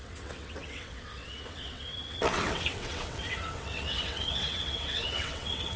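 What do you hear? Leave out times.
A bird calling over and over.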